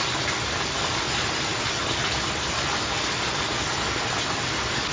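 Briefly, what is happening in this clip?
Steady rush of running water, even and unbroken, with a few faint ticks.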